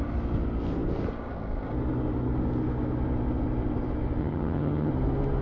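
Polaris SKS 146 snowmobile engine running as the sled rides along a packed snow trail. It is a steady drone that eases off briefly about one and a half seconds in and then holds steady.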